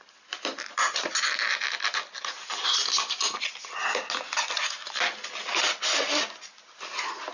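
Cardboard packaging being handled and opened: the flexing outer sleeve of a small retail box and its inner tray sliding out, an irregular run of scrapes, rustles and small clicks.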